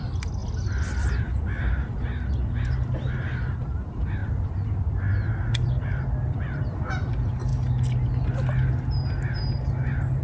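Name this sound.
bird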